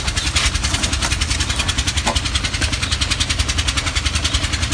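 Massey Ferguson 375 tractor's four-cylinder diesel engine idling steadily, with a single light knock about halfway through.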